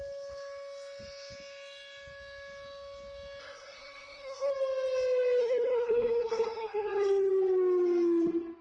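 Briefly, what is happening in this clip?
Whelen Vortex R4 rotating outdoor warning siren sounding a steady tornado-alert tone, swelling and fading as the horn turns.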